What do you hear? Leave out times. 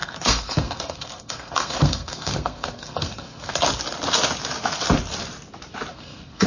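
Cardboard and wrapper packaging of a Pokémon card booster box crinkling and tearing as it is opened by hand. It comes as irregular crackles and clicks.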